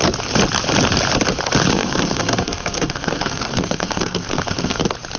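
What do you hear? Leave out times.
Steady rain, with a dense patter of small drop hits close to the microphone.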